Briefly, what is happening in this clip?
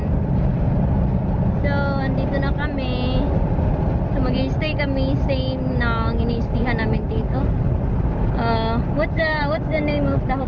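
Steady road and engine rumble inside a moving car's cabin, with a woman talking over it.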